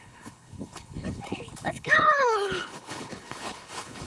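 A child's high-pitched cry, held for under a second about two seconds in and sliding down in pitch, over scattered knocks and rustling from the phone being handled.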